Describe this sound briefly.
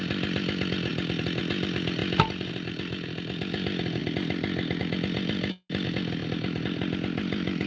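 Chainsaw idling.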